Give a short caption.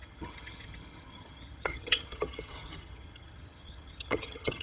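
Wooden spoon scooping thick baked beans out of a glazed bean pot: faint wet squelches and soft clicks of the spoon against the pot, in a few short clusters.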